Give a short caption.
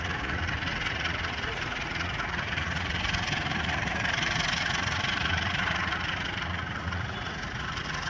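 Diesel-electric locomotive engine running steadily as it hauls a coal train of hopper wagons toward the listener.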